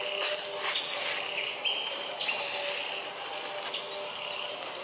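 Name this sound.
animal calls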